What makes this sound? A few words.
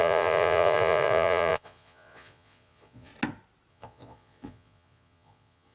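lathe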